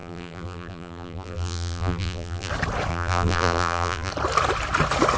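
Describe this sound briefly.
Hands working in shallow muddy water, splashing and dribbling.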